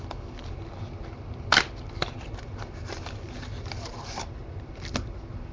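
Cardboard trading-card hobby box being opened and its foil-wrapped packs taken out and set on the table: a sharp snap about one and a half seconds in, then a lighter click, rustling and scraping of card and foil packaging, and another click near the end.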